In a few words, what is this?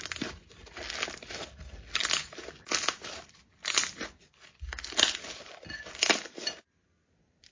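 slime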